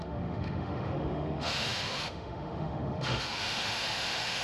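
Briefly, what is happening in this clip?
Handheld power tool for driving fasteners running in bursts while bolts are taken out.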